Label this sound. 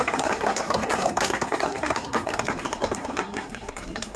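clapping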